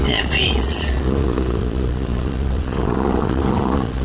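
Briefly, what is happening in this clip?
Domestic cat purring steadily.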